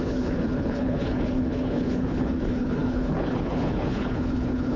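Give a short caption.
Jet ski engine running at a steady cruising speed, its pitch holding nearly constant, over a rush of wind and water noise.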